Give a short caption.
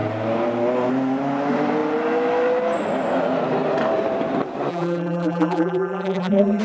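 Lister Storm GT race car's Jaguar-derived V12, straight-piped, running hard under acceleration.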